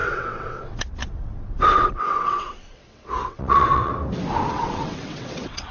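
Several people blowing on spoonfuls of hot soup, a run of short breathy whistles, each at a slightly different pitch, one after another. Two light clicks come about half a second in.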